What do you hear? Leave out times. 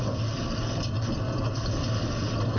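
Midsize demolition derby car's engine running at a steady pace, heard from inside the stripped-out cabin.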